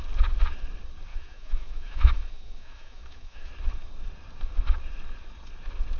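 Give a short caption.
Mountain bike ride on a Scott Aspect 770 hardtail down a leaf-covered dirt singletrack: wind buffeting the helmet-camera microphone in a constant low rumble, with tyre noise and the bike's clunks and rattles over bumps.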